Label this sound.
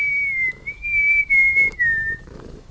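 whistle, cat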